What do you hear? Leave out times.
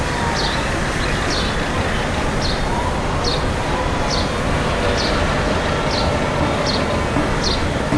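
Boeing 777-300ER's GE90 engines at taxi power, a steady low rumble as the jet taxis.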